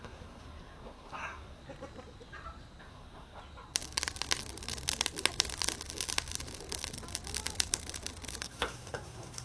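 Wood and charcoal fire crackling in a clay stove, a dense run of sharp snaps and pops throwing sparks, starting suddenly about three and a half seconds in and dying down near the end.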